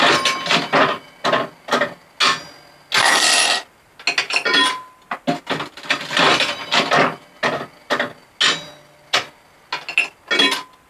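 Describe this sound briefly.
Aristocrat Arcadian 'Golden Dragon' one-armed bandit slot machine being played: repeated bursts of metallic clicking, clunking and rattling from its handle and reel mechanism, mixed with coins clattering.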